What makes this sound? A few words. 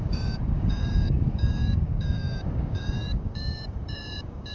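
variometer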